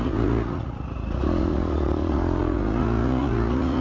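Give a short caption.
KTM 350 XC-F dirt bike's four-stroke single-cylinder engine under riding, its revs climbing and dropping again and again as the throttle is opened and shut.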